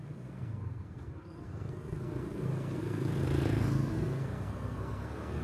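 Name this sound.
motor vehicle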